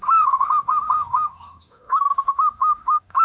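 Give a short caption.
Zebra dove (perkutut) cooing: one phrase after another of quick, rolling, trilled coos on a steady pitch, with short pauses between them.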